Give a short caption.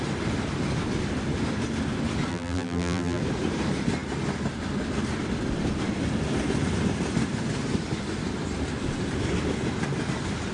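HO-scale model diesel locomotive with sound passing.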